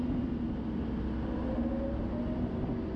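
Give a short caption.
TYM 574 compact tractor's 55 hp diesel engine running steadily at working speed to drive the BY85 backhoe's hydraulics.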